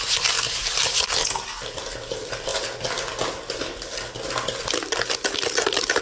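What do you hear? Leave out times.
Eggs being cracked against a glass mixing bowl, a scattering of sharp taps and clicks.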